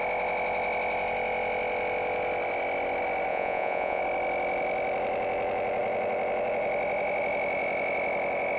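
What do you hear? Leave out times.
A 12 V portable mini air compressor's small piston pump runs steadily under load, inflating a motorcycle tyre.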